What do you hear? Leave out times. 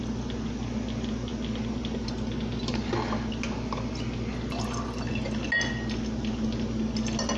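Whisky distillate trickling from a home pot still's copper outlet into a glass graduated cylinder. Scattered glass clinks and knocks come as the alcoholmeter and cylinder are handled and the spirit is tipped into a glass jar. A steady low hum runs underneath.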